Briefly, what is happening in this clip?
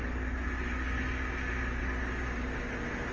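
Loram rail grinder train passing, its diesel engines running with a steady low rumble and hum. There are no grinding sparks in view, so the stones are not grinding the rail.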